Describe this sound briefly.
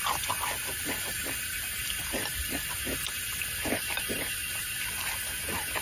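Eating sounds: chewing and mouth noises.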